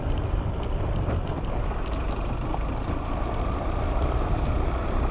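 KTM 390 Adventure motorcycle's single-cylinder engine running steadily while the bike is ridden.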